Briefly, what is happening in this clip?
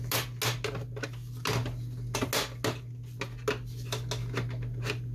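Plastic housing parts of a Canon Pixma MP560 inkjet printer being handled and unclipped by hand: a string of irregular clicks, snaps and light scrapes.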